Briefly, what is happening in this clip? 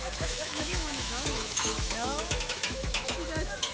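Food sizzling on a hot teppanyaki steel griddle after a flare-up of flame, with many sharp ticks and clicks over the hiss.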